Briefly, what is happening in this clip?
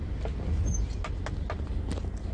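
Steady low rumble like wind buffeting the microphone.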